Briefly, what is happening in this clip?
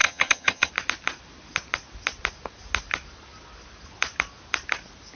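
Plastic keypad buttons of a Jio Phone feature phone clicking as they are pressed to scroll through menus.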